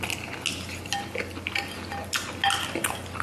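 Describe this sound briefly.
Close-up eating of braised noodles with pork belly: wet chewing, lip smacks and slurps.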